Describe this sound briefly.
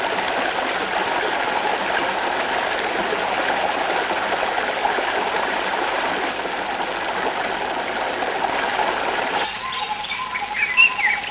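Steady rush of a cascading mountain stream.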